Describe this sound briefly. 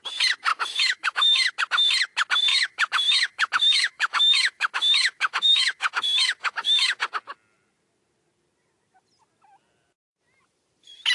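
Female grey francolin calling.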